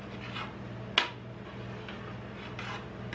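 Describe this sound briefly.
Knife blade scoring a frozen ice cream sheet on a metal cold plate: short scraping strokes and sharp clicks where the blade meets the metal pan.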